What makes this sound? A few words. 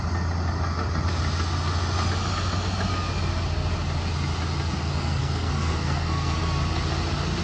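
bulldozer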